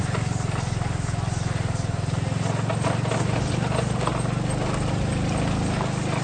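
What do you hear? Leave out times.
Small motorcycle engine running steadily under load, with irregular rattles and knocks from the bike jolting over a rough, rocky dirt track.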